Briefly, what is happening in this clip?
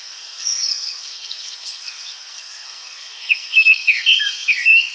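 Birds chirping and singing over a steady, high-pitched insect drone.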